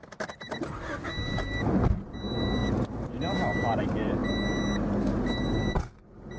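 A car's warning chime beeps repeatedly, about once a second, over the steady engine and road noise inside the moving car's cabin.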